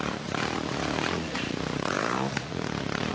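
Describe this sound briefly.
Stunt motorcycle's engine revving up and down again and again, its pitch rising and falling in quick sweeps.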